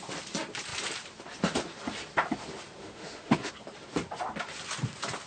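A pet dog making short, scattered noises, roughly one every second.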